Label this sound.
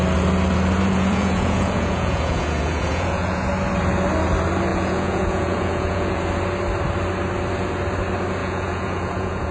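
tractor engine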